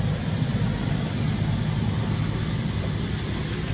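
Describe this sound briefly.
Steady low rumble with an even hiss over it: outdoor background noise.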